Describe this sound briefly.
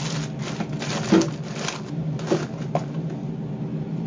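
Packing and loading clatter: drink cans, water bottles and plastic bags knocked and scraped into a plastic ice chest, with rustling and crackling.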